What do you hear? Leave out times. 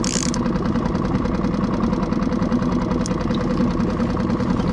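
Boat outboard motor idling steadily.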